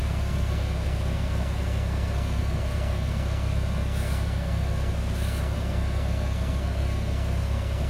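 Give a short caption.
Volvo B10TL double-decker bus's six-cylinder diesel engine heard from inside the passenger cabin as the bus slows and stops.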